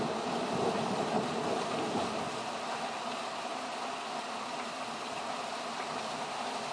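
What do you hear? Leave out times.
Steady heavy rain with a thunderstorm overhead.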